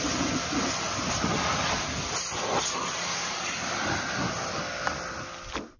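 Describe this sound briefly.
Kärcher pressure washer's jet spraying water against a pickup truck's underside and the wet pavement.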